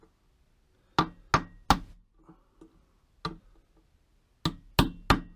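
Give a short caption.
Ball-peen hammer tapping an 11/32 socket to drive a new miniature ball bearing (4 × 11 × 4 mm) into a quadcopter motor, in quick bursts of light taps with pauses between.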